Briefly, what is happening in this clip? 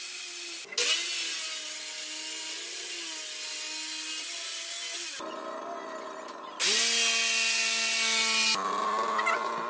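Power saws cutting MDF and wood in several short clips that start and stop abruptly: a circular saw run along a clamped straightedge guide.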